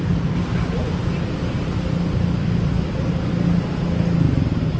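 Steady low rumble of distant motor traffic.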